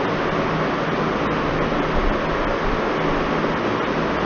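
Steady hiss of background noise, with a faint low hum underneath.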